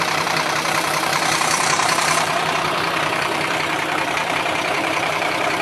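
Diesel engine of a Volvo fire tanker truck idling steadily close by.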